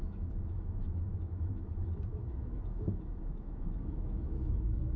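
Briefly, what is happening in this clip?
Car cabin driving noise.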